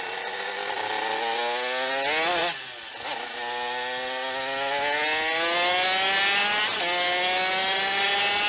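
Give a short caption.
Tuned Simson S51 moped's 85 cc reed-valve two-stroke engine (RH 85 cylinder with a Tassinari VForce3 reed block) accelerating hard under load. It rises in pitch again and again.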